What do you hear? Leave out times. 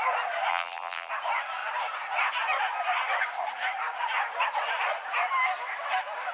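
A pack of hunting dogs barking and yelping over one another without a break, many voices at once.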